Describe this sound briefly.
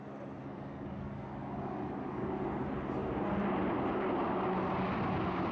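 Airbus A400M's four Europrop TP400-D6 turboprops, with their eight-bladed propellers, on a high-speed pass close overhead.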